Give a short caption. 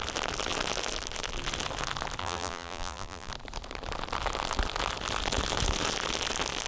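Close-up rustling and crackling of a plush fleece blanket rubbed against the microphone.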